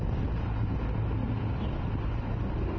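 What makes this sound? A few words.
background rumble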